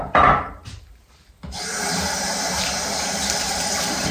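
Bathroom tap running water into a sink in a steady rush, starting about one and a half seconds in. A brief sharp sound comes just before it, about half a second in.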